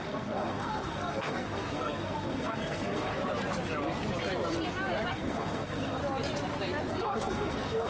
Poznan, Park Solacki - Sunday Market
a hip market on a Sunday morning organized in Sołacki Park. a very crowded and dynamic place. A few stalls with eco vegetables, various cuisine, organic foods, fruit preserves, bakers, coffee places, Chinese medicine and other quirky services. a trailer power transformer trembling with deep drone all over the place.
Poznan, Poland